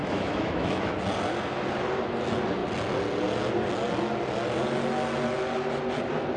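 Monster truck engine running and revving, its pitch rising and falling unevenly, over a steady wash of stadium noise.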